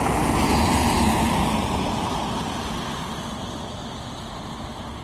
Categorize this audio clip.
Sound effects > Vehicles